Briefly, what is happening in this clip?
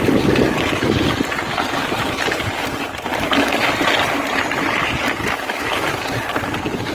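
Wind buffeting the microphone of a moving bicycle, with tyres rolling over a sandy dirt trail and the bike jolting and rattling over rough ground.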